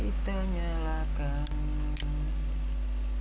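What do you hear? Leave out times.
Loud steady electrical mains hum.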